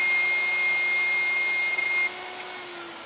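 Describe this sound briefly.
Festool OF 1400 EQ plunge router with a spiral bit running with a steady high whine as it cuts a through-slot.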